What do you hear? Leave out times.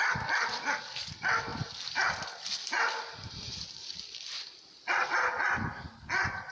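Small terrier barking.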